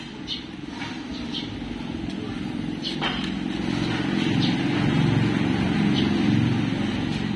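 A passing motor vehicle: a low engine rumble that swells to its loudest in the middle and fades near the end. Faint short high ticks are scattered through it.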